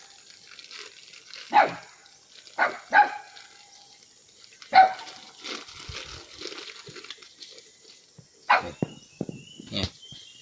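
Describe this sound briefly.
Mongrel dogs giving short, sharp single barks, about eight of them spaced unevenly, as they are hand-fed.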